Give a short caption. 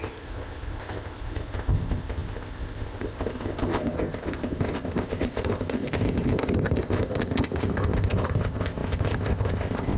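Street traffic.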